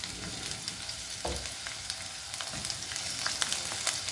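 Tomato rings frying in a thin layer of hot oil in a nonstick frying pan: a quiet, steady sizzle with fine crackling pops. A couple of soft knocks come as more rings are laid into the pan.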